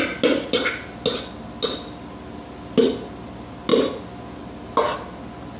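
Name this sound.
stand mixer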